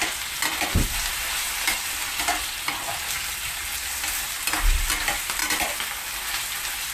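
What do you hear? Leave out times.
Diced potatoes frying in oil in a pan.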